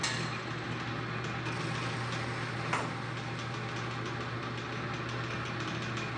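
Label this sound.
metal lathe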